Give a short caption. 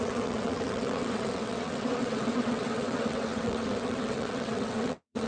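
A honeybee swarm buzzing in a steady, dense hum.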